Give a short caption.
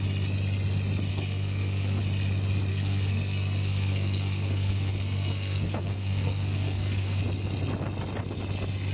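Tractor engine running steadily under load as it hauls a boat trailer up a slipway: a continuous low hum with a higher, slowly wavering whine above it.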